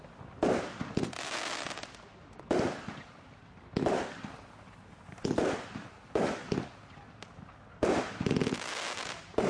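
A 25-shot consumer firework battery (cake) firing: about eight to ten shots, irregularly spaced roughly a second apart, each a sharp bang trailed by about a second of noisy sizzle as the shell bursts.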